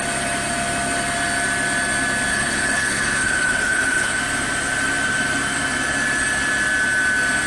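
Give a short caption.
Steady helicopter noise: a constant high turbine whine over a low rotor drone.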